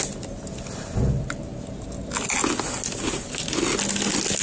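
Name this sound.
snack packet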